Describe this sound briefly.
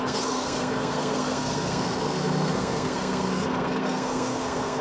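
Wood lathe running steadily while the spinning wooden workpiece is hand-sanded: a continuous rasping rub of sandpaper on wood over the steady hum of the lathe motor.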